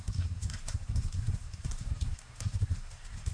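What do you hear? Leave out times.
Typing on a computer keyboard: a fast, uneven run of keystrokes with a couple of short pauses.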